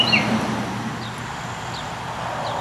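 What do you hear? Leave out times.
Wild songbirds singing over a steady low background hum.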